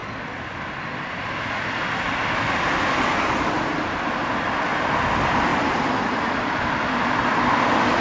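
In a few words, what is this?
motorcycle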